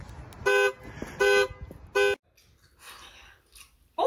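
An SUV's car horn sounding three short, evenly spaced honks, each a steady two-tone blare.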